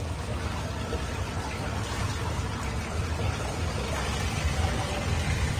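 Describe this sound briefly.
Water running into a bathtub and splashing on the tub floor while a puppy is rinsed.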